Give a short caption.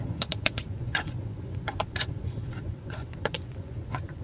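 Irregular sharp clicks, knocks and clinks of firewood and metal skewers being handled at a wood fire in a clay oven, with short stretches of low rumbling noise.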